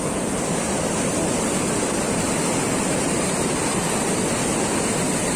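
Whitewater rushing and churning down a concrete artificial kayak slalom channel, a steady loud rush of noise. The river's main flow has been diverted into the channel to make the current strong.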